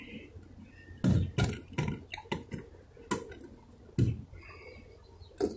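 Small hand tool and outlet parts handled at an RV's exterior outlet box: about eight sharp, irregular clicks and knocks, the loudest about a second in.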